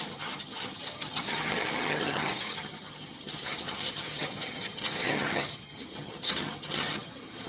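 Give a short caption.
Oxy-acetylene torch flame burning steadily while it melts filler rod into a crack in an aluminium part.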